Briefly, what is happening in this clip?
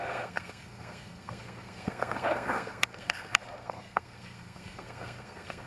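Battery-powered TrackMaster motorized toy trains whirring along plastic track.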